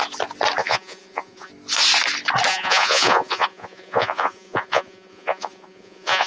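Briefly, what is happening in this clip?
Folded paper instruction leaflet being unfolded and smoothed flat, the paper crinkling and rustling in irregular bursts.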